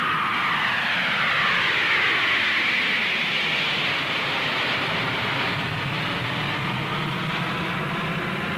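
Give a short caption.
Jet airliner's engines passing by in flight.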